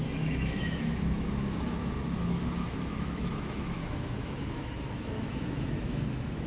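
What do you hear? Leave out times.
Wind blowing on the phone's microphone, a steady low rush.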